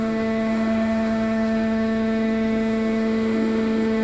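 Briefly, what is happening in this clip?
Hydraulic power unit of a horizontal scrap steel baler running: a steady machine hum with a clear, unchanging pitch.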